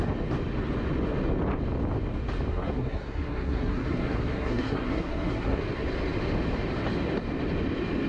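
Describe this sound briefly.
Heritage diesel multiple unit running along the line, heard from on board: a steady rumble of the diesel engine and of the wheels on the rails.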